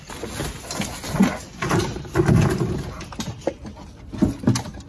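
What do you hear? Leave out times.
Puppies scampering and scuffling at play.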